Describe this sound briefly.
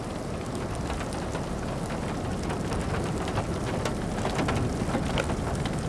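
Waterfall-like roar of a close-range tornado: a steady rushing noise with a few sharp clicks scattered through it.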